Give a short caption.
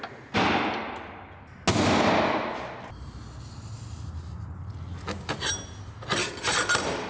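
A hammer striking a hole punch against a steel mounting plate held up under a car.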